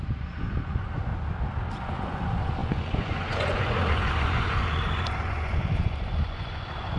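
An engine running steadily, with a hissing noise that builds up in the middle and then fades.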